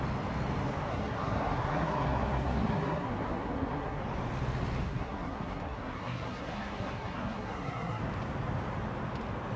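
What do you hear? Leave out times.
Jet noise of airliners landing on final approach, mixed with steady road traffic.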